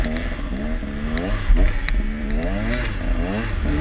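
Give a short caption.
Snowmobile engine running under way, its pitch rising and falling again and again with the throttle.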